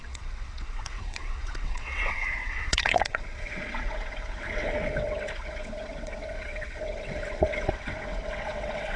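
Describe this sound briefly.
Water heard underwater over a shallow rocky reef.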